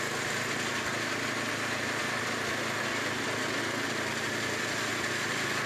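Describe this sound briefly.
Small single-cylinder petrol engine driving a sugarcane juice press, running at a steady speed.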